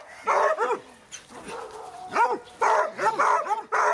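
Hog dog baying at a raccoon caged in a wire live trap: a run of short barks, each rising and falling in pitch, several a second, with a brief lull between about one and two seconds in.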